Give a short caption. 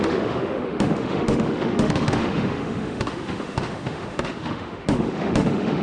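Fireworks display going off in a dense, unbroken barrage of rapid overlapping cracks and bangs over a heavy rumble.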